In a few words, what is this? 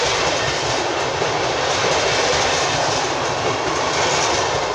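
train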